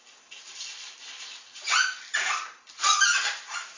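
A sheet of glossy photo paper being folded and creased by hand. About one and a half seconds in come three loud squeaky rubs and crackles, the last one the longest.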